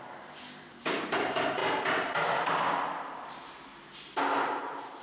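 A quick run of about seven sharp knocks, then one heavy knock about four seconds in that rings on.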